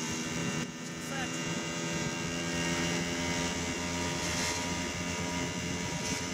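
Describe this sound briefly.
Motor scooter engine running on the move.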